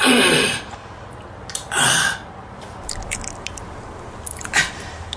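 A man's voice making two short breathy exclamations, the first with a falling pitch, followed by a few faint mouth clicks.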